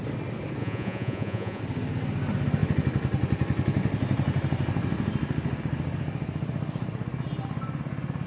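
Motorcycle engine running close by with a fast, even pulsing beat, loudest about two and a half to four and a half seconds in.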